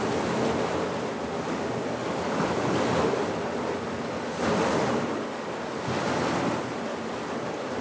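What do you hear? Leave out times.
Sea waves breaking and washing up a pebble beach.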